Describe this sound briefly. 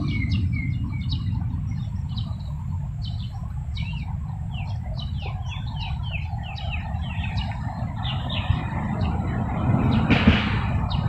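Small birds chirping busily, many quick chirps all through, over a steady low rumble of traffic.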